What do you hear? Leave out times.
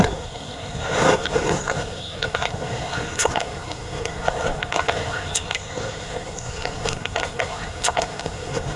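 Scattered sharp clicks and knocks from handling a fish spear gun.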